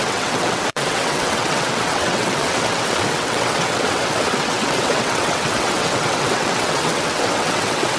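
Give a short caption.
Water falling fast underground: a steady, continuous rush and splash.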